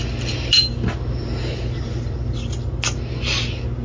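A few light metallic clicks and clinks of the valve body's bolts being handled and set back in their holes on the aluminium Honda B7TA transmission valve body, the sharpest just under a second in, over a steady low hum.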